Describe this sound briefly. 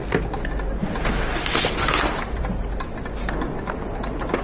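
Paper rustling and crinkling in irregular bursts: a letter being handled and unfolded.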